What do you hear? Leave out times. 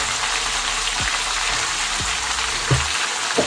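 Chicken and chopped vegetables sizzling steadily in a pan over low heat, cooking in their own fat.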